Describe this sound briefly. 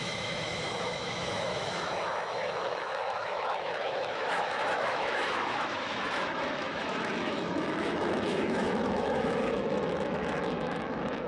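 F-15E Strike Eagle's twin jet engines with a steady high whine while the jet taxis.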